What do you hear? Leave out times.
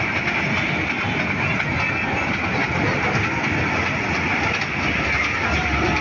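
Small ride-on amusement toy train running on its circular rail track: a steady running noise with a high hum and faint scattered clicks from the wheels on the rails.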